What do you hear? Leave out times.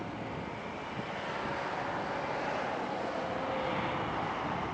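Airbus A320 airliner's jet engines running at taxi power as it taxis.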